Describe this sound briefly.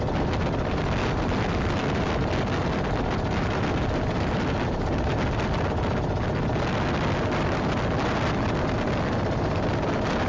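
Motorized outrigger boat's engine running loudly and steadily.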